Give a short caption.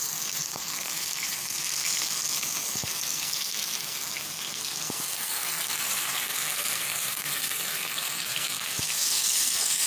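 Battered prawns deep-frying in hot oil in a wok: a steady sizzling hiss.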